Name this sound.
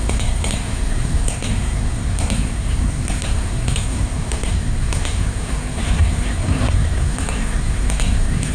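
computer mouse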